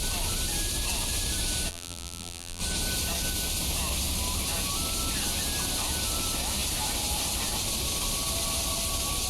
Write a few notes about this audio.
Many elderly people doing exercise in the park, Bird calls, Cicadas cry, Traffic Sound